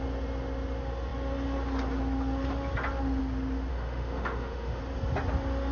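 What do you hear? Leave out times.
Tracked CAT excavator running with a steady engine hum while its bucket tears apart a wood-frame house: timber cracks and splinters and debris crashes down.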